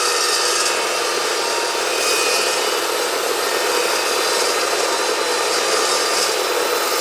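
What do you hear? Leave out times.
Evolution S355MCS 14-inch dry-cut metal chop saw finishing its spin-up with a rising whine.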